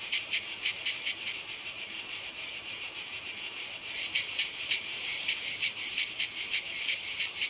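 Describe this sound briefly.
Cicadas singing.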